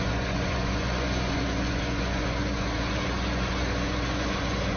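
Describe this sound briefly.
Tractor engine running steadily, pulling a Vermeer disc mower through a hay field, with a few steady tones over a constant mechanical drone.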